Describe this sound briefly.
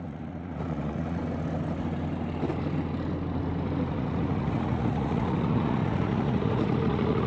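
Cummins diesel engine of a Timberjack 450 grapple skidder idling steadily, warming up after a cold start.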